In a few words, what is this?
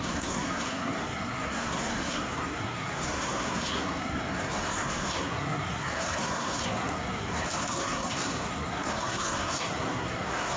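mesh welding machine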